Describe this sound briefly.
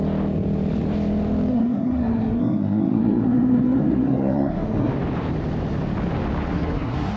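An engine running at a steady pitch.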